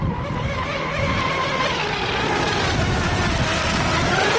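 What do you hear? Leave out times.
RC speedboat running fast across the water.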